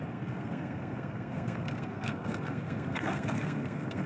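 A hooked fish thrashing at the water surface, with a few short sharp splashes later on, over a steady low rumble.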